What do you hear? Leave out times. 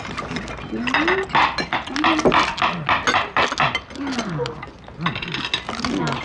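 Knives and forks clinking and scraping on china plates as several people eat at a dinner table: many small, irregular clinks that come thicker in a few spells.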